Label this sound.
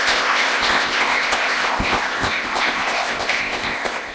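applause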